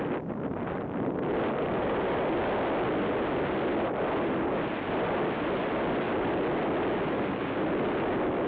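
Steady, loud wind rushing over the microphone of a pole-mounted camera in paraglider flight, briefly easing about half a second and a second in.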